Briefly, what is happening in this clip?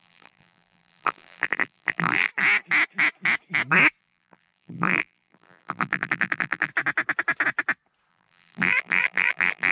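Mallard hen calling blown on a duck call close by.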